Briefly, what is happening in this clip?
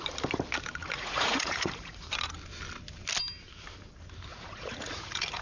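Irregular clicks and knocks of a handheld camera being jostled and handled.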